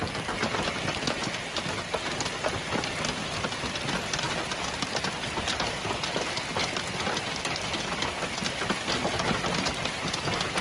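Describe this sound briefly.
Golf-ball-sized hail pelting down in a dense, continuous clatter of countless impacts.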